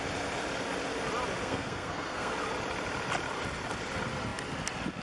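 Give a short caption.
Wind buffeting the microphone and water washing around a bass boat on open water, a steady rushing noise.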